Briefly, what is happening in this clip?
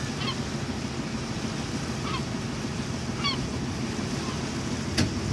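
Gulls giving short cries several times over a steady low rumble.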